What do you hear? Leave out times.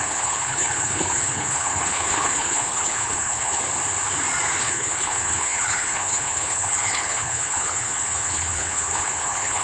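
Rain-swollen floodwater rushing fast and turbulent through palms and undergrowth, a steady unbroken rush. A steady high-pitched whine runs over it.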